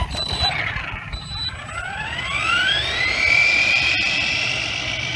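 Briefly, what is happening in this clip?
Brushless motor of an ARRMA Senton 3S BLX RC truck, running on a 2S LiPo. After a few short blips and clicks.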